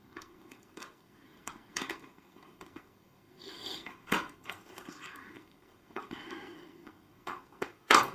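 Plastic snap locks of a laptop battery casing clicking and snapping as a flat-blade screwdriver pries the case halves apart, with short scrapes of plastic between the clicks. The clicks come irregularly, the loudest snap near the end.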